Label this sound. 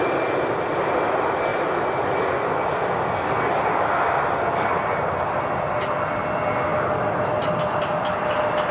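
jet engine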